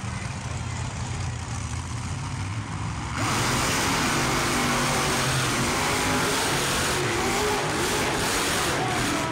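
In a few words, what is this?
monster truck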